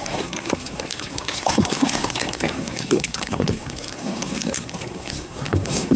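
Water splashing and lapping at the side of a plastic kayak as a hooked fish is brought into a landing net, with scattered short knocks and clicks from the gear being handled.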